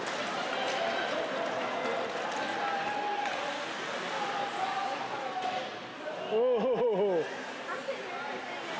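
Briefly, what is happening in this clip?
Spectators talking in an ice rink.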